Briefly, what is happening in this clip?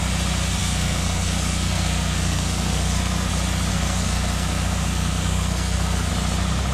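Engine-driven welder's engine idling steadily, with a few short metal clanks from steel truck wheels being handled.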